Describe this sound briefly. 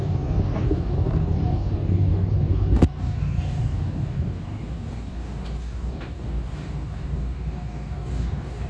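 TTC T1 subway train running in along the station platform and slowing to a stop.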